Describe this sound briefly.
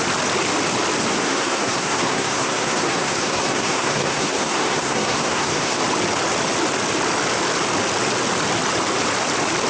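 Steady rush of flowing stream water, an even hiss with no clear splashes or knocks.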